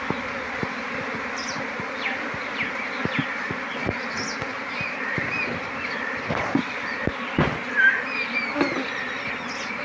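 Honeybees buzzing around an opened hive box, a faint steady hum, broken by a few sharp knocks about three and a half and six and a half seconds in, with short high chirps over it.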